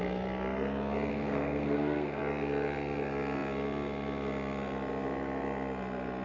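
Lohmann 18cc variable-compression two-stroke diesel moped engine running steadily while driving the bicycle along. It holds an even buzzing note.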